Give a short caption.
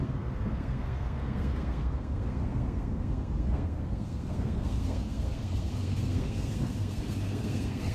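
1906 double-decker electric tram running along its track, heard from its roof: a steady low rumble of wheels and running gear on the rails.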